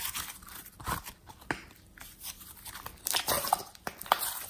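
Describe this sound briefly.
Glossy glitter slime being squished, stretched and folded by hand, giving sticky crackling and popping sounds in bursts.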